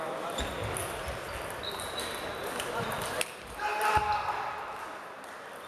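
Table tennis rally: the ball clicks sharply off the bats and the table several times, with voices in the hall behind.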